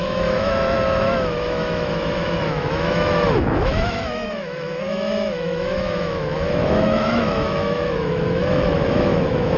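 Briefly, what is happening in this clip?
Racing quadcopter's electric motors and propellers whining, heard from on board, the pitch rising and falling constantly with the throttle.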